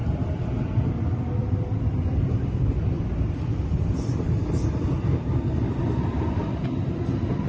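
Sydney Trains Waratah double-deck electric train moving out past the platform: a steady rumble of wheels on the rails, with a faint motor whine over it.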